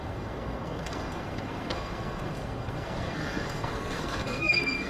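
Steady low background rumble, then a glass door with a metal bar handle is pushed open, giving a short high squeak about four and a half seconds in and a click just after.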